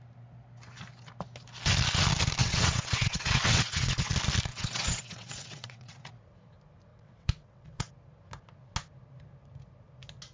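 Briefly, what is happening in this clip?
Unboxing a small cardboard toy-brick set.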